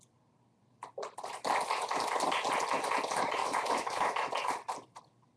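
Audience applauding: a few scattered claps about half a second in, then dense applause for about three and a half seconds that stops fairly suddenly.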